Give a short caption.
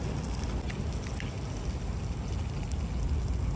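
Steady low rumble of wind on the microphone.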